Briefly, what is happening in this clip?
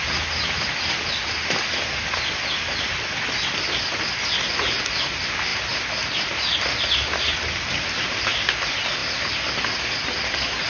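Outdoor ambience: a steady hiss under high-pitched chirping of birds and insects, with scattered faint clicks.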